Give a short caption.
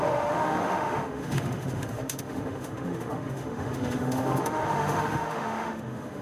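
Toyota GR Yaris's turbocharged 1.6-litre three-cylinder engine, heard from inside the cabin, pulling hard with road and tyre noise.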